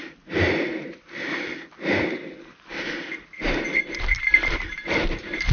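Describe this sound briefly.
A trail runner's hard, rhythmic breathing and footfalls on a leaf-covered forest path.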